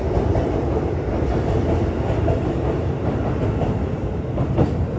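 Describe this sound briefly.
JR East E233-series electric train pulling out and accelerating past.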